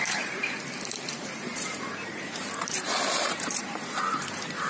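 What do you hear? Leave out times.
Children chewing and eating peeled eggs: soft scattered mouth clicks and smacks.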